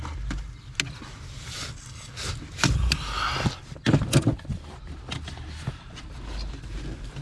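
Metal clunks, clicks and a brief scrape of parts and hand tools being worked under a truck's dashboard, with a low rumble of handling noise. The scrape comes about three seconds in, followed by a few louder knocks.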